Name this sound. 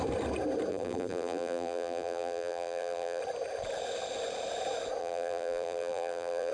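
scuba bubbles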